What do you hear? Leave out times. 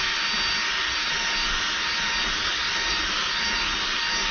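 Cordless drill running steadily under load, boring into an armrest's base plate, with a constant motor whine over the cutting noise.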